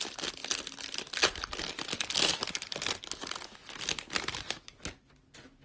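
Cellophane wrapper of a Panini NBA Hoops trading card value pack being torn open and crinkled by hand, a dense run of crackling for about five seconds that stops near the end.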